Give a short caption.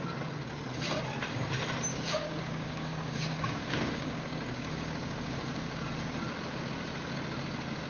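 Garbage truck's diesel engine running at low revs, with a few short sharp noises from the truck.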